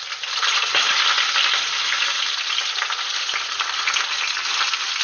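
Hot mustard oil sizzling in a steel kadhai as stuffed capsicums are set into it one by one to shallow-fry, a steady hiss with scattered small crackles.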